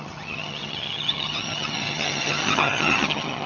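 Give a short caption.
Radio-controlled truck's motor and drivetrain whining at a high pitch in several throttle bursts, rising and falling as it is driven, with scattered sharp knocks.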